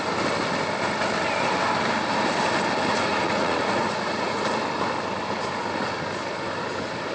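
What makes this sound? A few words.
helicopter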